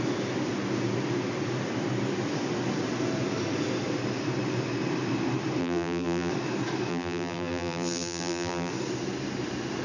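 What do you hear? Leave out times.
R142 subway train pulling out of the station and passing close by, a loud steady rumble of wheels and motors that eases slightly as it leaves.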